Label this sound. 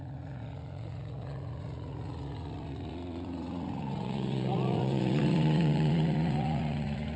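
airplane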